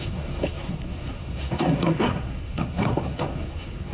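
A few soft, irregular clicks and taps of gloved hands fitting the main water line to the bottom of a refrigerator water inlet valve.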